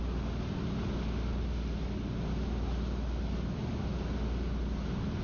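Engines of the sightseeing boat Wonder Naruto running steadily at cruising speed, a low even drone, under the rush of the churning wake and wind on the microphone at the open stern deck.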